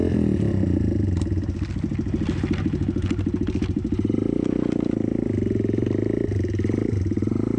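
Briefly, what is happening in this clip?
Pit bike's single-cylinder four-stroke engine under way.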